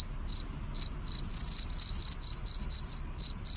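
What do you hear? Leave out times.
A cricket chirping in short, irregular runs of high-pitched pulses.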